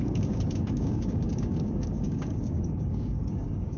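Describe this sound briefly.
Airliner cabin noise on the runway just after touchdown: a loud, steady rumble of the engines and rolling landing gear.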